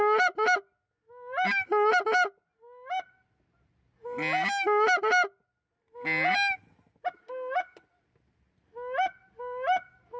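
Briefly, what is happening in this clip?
Goose call blown by a hunter: loud honks and clucks in quick clusters of two to four notes, each note breaking sharply upward in pitch, with short pauses between the clusters. It is calling to geese circling overhead to draw them in.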